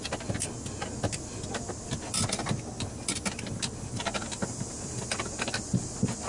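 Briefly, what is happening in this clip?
Irregular metallic clicks, clinks and knocks of hand tools and parts being handled on a small mill's spindle pulley and V-belt drive.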